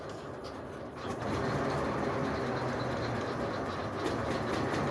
small motor boat in river hooghly of west bengal carrying passenger and other things.